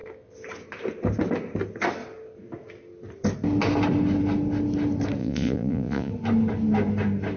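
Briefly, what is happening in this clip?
Irregular clicks and knocks of hands fitting a reversing camera and its bracket into a car's number-plate recess.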